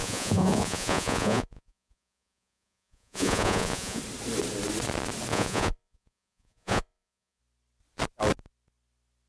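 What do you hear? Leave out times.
A clip-on lavalier microphone on a vest being handled and adjusted.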